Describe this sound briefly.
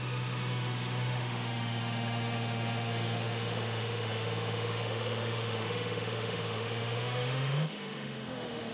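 John Deere 4040 pulling tractor's six-cylinder diesel engine running hard under load as it drags a weight-transfer sled, a steady, loud engine note.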